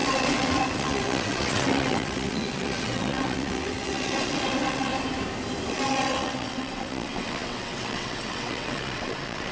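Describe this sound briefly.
Loaded double-stack container well cars of a freight train rolling past, their steel wheels clattering steadily on the rails.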